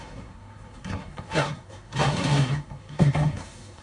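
A wooden shelf being slid into a cabinet's frame: a few short bursts of wood rubbing and scraping on wood.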